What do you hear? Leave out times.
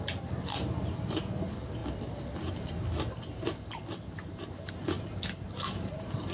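Close-up chewing and mouth sounds of a man eating pork curry and rice by hand, with wet smacking and a scatter of sharp clicks.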